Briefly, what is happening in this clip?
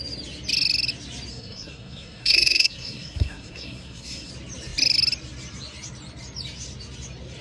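Domestic canary calling.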